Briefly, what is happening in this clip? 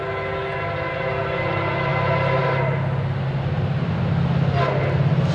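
Approaching MARC commuter train's diesel locomotive sounding its multi-chime air horn for the grade crossing.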